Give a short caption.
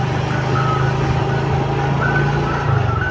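Motorcycle engine running steadily while riding in traffic beside trucks.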